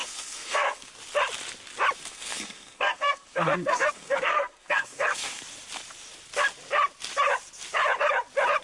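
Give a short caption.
Pig-hunting dog barking over and over at a wild pig held at bay, in quick runs of sharp barks broken by short pauses.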